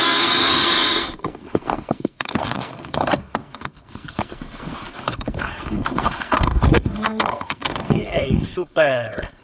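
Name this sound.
power drill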